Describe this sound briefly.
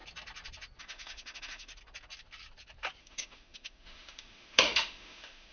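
Hand tools at work on an engine's timing belt covers: a socket ratchet clicking as the small cover bolts are run in and tightened, with clicks and knocks from the cover and tools being handled.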